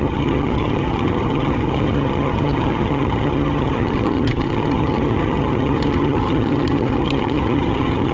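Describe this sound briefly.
Steady rumble of wind and road noise while riding a bicycle.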